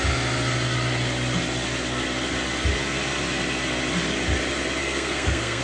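Small two-stroke engine running steadily with a constant buzz, with a few dull low thumps.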